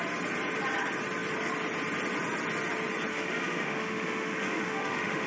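Steady, even rumble of a car ferry's engines heard from the deck while the ship is under way, with a faint steady hum through it.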